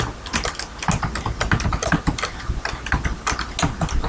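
Computer keyboard typing: short, irregular runs of quiet keystrokes.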